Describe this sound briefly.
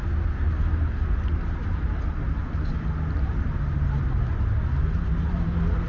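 Outdoor park ambience: a steady low rumble with faint voices of people in the distance.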